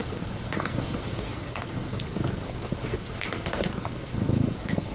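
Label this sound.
cat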